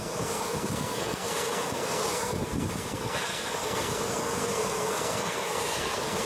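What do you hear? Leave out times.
A diesel-hauled freight train running through the station at speed, its wagon wheels clattering steadily over the rail joints.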